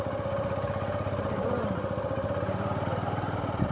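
Motorcycle engine running steadily at low speed.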